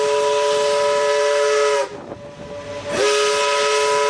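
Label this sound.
steam whistle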